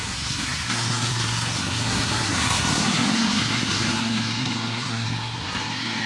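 Low engine hum that swells about half a second in, holds for a few seconds, then fades, like a motor vehicle passing at a distance.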